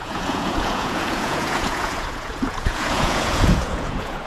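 Lake waves washing against the shore in swells, with wind buffeting the microphone in a few low thumps past the middle.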